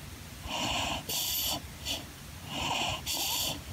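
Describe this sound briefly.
A dozing beagle breathing noisily through its nose.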